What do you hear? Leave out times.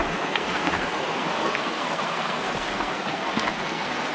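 Mountain creek rushing over rocks, a steady hiss of running water.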